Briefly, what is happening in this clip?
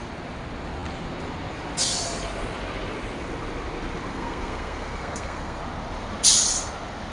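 Steady city traffic noise with three short, sharp air hisses from a city bus's air brakes.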